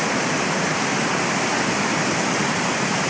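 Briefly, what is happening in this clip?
Rushing river rapids tumbling over boulders.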